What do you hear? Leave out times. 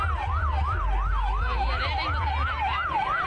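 Fire truck siren sounding a fast yelp.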